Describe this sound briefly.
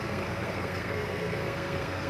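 Vehicle engines idling steadily with a steady hum over them.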